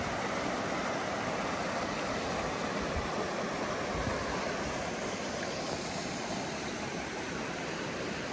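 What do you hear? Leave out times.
Creek water rushing over a small rock waterfall and shallow riffles: a steady, even rush.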